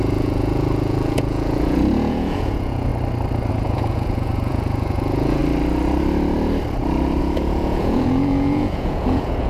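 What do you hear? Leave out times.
Suzuki DR350's single-cylinder four-stroke engine running under load, the revs climbing and falling back several times as the bike accelerates and changes gear.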